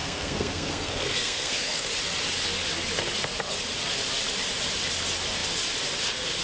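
Cooking cream sizzling hard in a very hot frying pan while being whisked, a steady hiss that grows louder about a second in, with a few light taps of the whisk on the pan.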